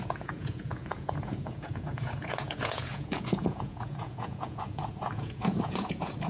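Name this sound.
rabbit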